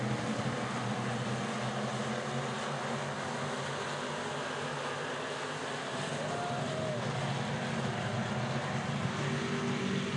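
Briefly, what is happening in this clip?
A pack of hobby stock race cars racing on a dirt oval, their engines revving, rising and falling in pitch as the cars go around.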